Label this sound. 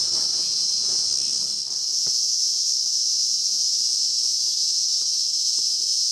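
cicadas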